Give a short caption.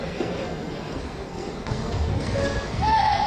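Volleyball rally in an indoor sports hall.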